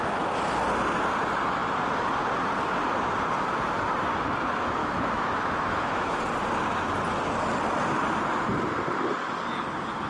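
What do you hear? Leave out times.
UK police car sirens sounding over traffic noise.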